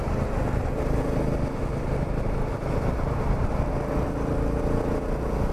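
Motorcycle engine running steadily at cruising speed, heard from the rider's seat, under a continuous rush of wind and road noise on the helmet-mounted microphone.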